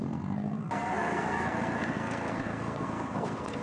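Rally car engine idling steadily. About a second in, the sound switches abruptly to another rally car's engine idling, with a few faint clicks near the end.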